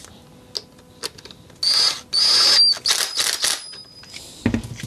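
Cordless Makita impact driver run in a few short bursts, hammering with a high whine as it tightens the new drive gear onto the electric chainsaw motor's armature shaft, with a low thud near the end.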